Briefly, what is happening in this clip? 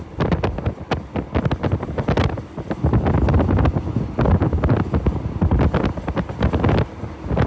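Wind buffeting the microphone of a camera held out from a moving train, in uneven gusts, over the low running rumble of the train.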